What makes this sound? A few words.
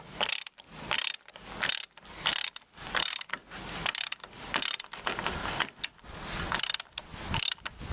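ratchet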